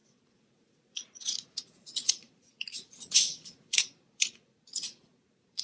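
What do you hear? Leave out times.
Snap-off utility knife with a plastic body.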